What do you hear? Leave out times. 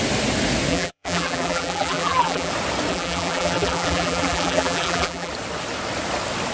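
Flowing stream water: a steady, loud rush.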